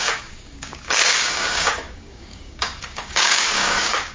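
Cordless power tool spinning camshaft bearing cap bolts loose in short runs, three times, as the caps are undone one step at a time in sequence.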